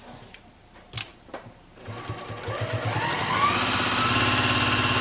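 Juki TL-2010Q straight-stitch sewing machine sewing a seam along a folded fabric strip. It starts about one and a half seconds in with a few separate needle strokes, speeds up with a rising whine, runs steadily and stops shortly before the end.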